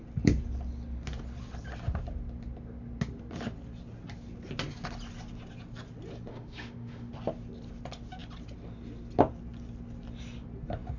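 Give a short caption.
Gloved hands handling small cardboard trading-card boxes and cards: scattered taps, clicks and rustles as boxes are opened, slid and stacked.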